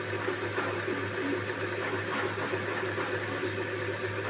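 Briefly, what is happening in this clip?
Diesel injector test bench running with a Siemens Continental common-rail injector firing on it: a steady machine hum under a fast, even mechanical ticking, the sign that the injector is now firing after being set up.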